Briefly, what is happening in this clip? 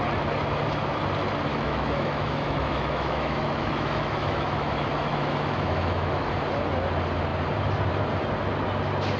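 Semi-truck diesel engine running steadily at low speed.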